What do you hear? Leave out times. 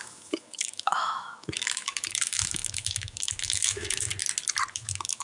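Open plastic bottle of honey jelly squeezed and turned in the hands.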